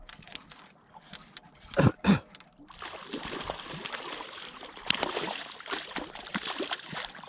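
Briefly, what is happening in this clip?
Water splashing and sloshing in several bursts.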